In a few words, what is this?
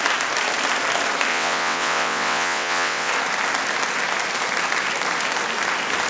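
applause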